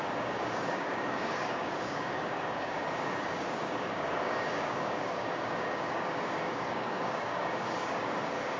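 Steady, even roar of city noise heard from high above the street, with a thin high whine running through it.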